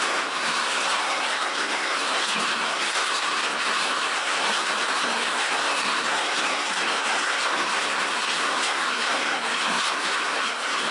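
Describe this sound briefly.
Steady rain, an even hiss dense with fine droplet taps and the occasional sharper tick.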